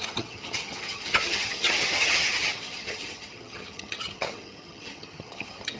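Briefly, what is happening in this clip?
A hand rubbing a wet spice-and-lemon marinade into raw mutton pieces in a metal bowl.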